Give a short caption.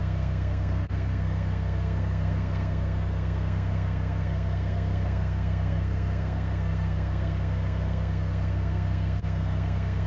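Stick-welding machine running with a steady low hum and a faint regular throb, no arc struck.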